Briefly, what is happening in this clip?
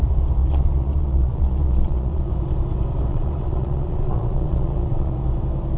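DAF lorry's diesel engine running, heard from the cab.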